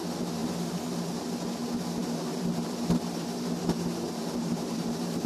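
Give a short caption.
Flux-cored arc welding overhead: the arc crackling and hissing steadily, with occasional sharp pops of spatter, over a steady low hum.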